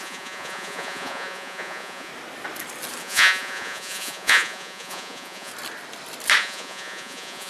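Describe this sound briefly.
Kitchen knife chopping cabbage, green bell pepper and cauliflower on a wooden cutting board: irregular sharp knocks of the blade striking the board.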